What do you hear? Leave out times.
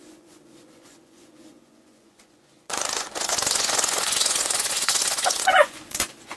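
A cat meowing several times in short calls.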